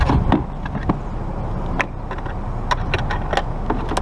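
Things being handled and shifted about in a hard plastic tub: irregular clicks and knocks of plastic and boards against each other and the tub's sides, over a steady low rumble.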